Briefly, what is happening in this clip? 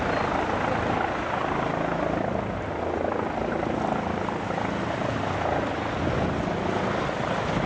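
Eurocopter EC135 police helicopter flying low overhead: a steady drone of rotor and turbines with the rotor's low beat underneath, swelling and easing a little as it circles.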